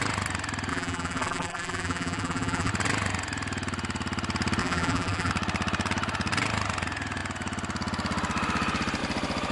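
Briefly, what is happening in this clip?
2002 Honda XR650L's single-cylinder engine, fitted with an FMF Power Bomb header.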